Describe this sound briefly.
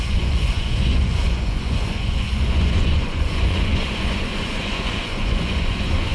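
Wind buffeting the microphone in a heavy, gusting rumble, with water rushing and hissing under a kiteboard at speed.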